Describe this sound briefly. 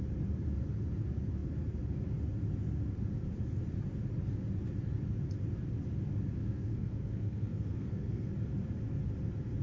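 Steady low rumble of a Boeing 787's engines and rushing air heard inside the passenger cabin during the climb after takeoff.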